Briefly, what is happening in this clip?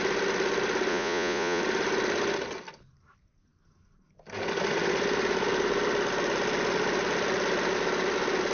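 Kachiran domestic electric sewing machine running as it stitches fabric, in a steady even run.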